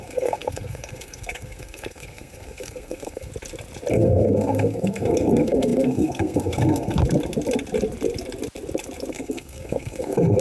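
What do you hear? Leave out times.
Muffled water noise picked up underwater.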